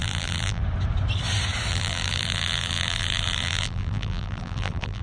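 Aerosol brake cleaner spraying onto the inner face of a brake rotor: a short burst, a pause about half a second in, then a longer burst of about two and a half seconds.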